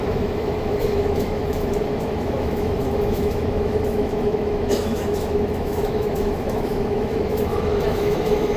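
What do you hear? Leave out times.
Tokyu 5050 series commuter train running through the subway tunnel, heard from inside the car: the Hitachi IGBT-VVVF inverter and traction motors hum in steady tones over wheel and rail noise.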